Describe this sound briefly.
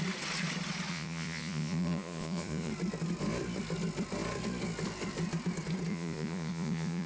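Yamaha 5 hp two-stroke single-cylinder outboard motor running in a test barrel of water, its propeller churning the water. The throttle is opened up and eased back a few times, so the engine note rises and falls.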